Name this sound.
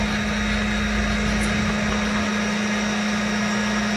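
blower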